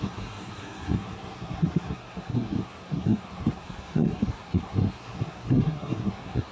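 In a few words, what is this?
handling noise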